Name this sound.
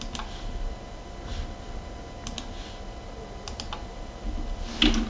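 computer mouse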